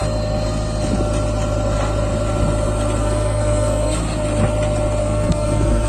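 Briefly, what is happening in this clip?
JCB 3DX backhoe loader's diesel engine running steadily under load as the backhoe digs soil and lifts a full bucket, with a steady whine over the engine note and occasional knocks from the bucket and arm.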